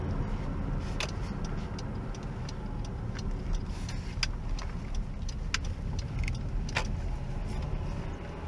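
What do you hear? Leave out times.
A car driving, heard from inside the cabin through a small camera's built-in microphone: a steady low road rumble that starts a moment in, with scattered sharp clicks and ticks.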